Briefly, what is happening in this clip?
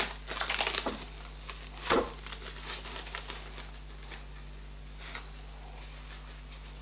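Plastic cling film crinkling as it is peeled off a ball of garri fufu. The crinkles come in bursts.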